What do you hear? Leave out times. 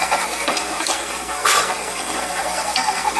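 Robust Scout wood lathe running while a 1/2-inch drill bit fed from the tailstock bores a hole through a wooden handwheel, with a fast even rhythm.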